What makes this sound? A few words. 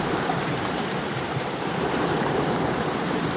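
stream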